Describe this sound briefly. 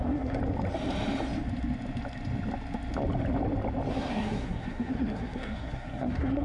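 Underwater sound of a diver breathing.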